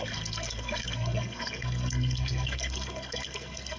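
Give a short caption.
Aquarium water trickling and splashing steadily, with many small drip-like plinks.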